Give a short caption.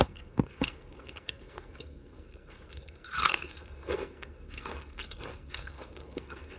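A person chewing food close to the microphone, with irregular crunches and wet mouth clicks, a few of them louder.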